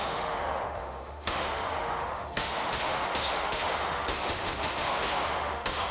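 CZ P10F striker-fired pistol being shot: a few single shots about a second apart, then a quicker string of shots at roughly two to three a second.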